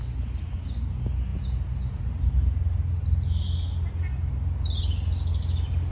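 A small songbird sings a phrase of quick repeated high notes, then a falling trill about four seconds in, over a low steady hum.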